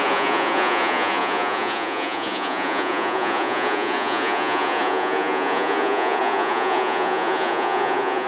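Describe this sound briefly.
A field of late model stock cars running hard at racing speed, their V8 engines making a continuous din.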